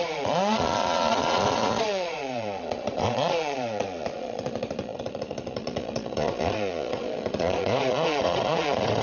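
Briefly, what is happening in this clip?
Large two-stroke chainsaw with a 24-inch bar.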